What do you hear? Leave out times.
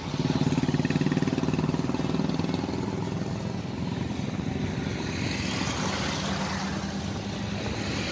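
Road traffic heard from a moving vehicle.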